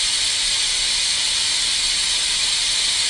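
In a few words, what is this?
white noise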